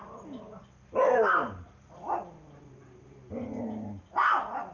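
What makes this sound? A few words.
dog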